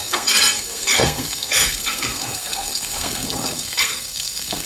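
Pan drippings and blackening seasonings left from seared steaks sizzling steadily in a hot enameled cast-iron braiser. There are three loud spits in quick succession in the first two seconds and another about four seconds in.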